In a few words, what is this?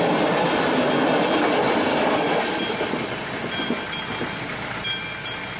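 train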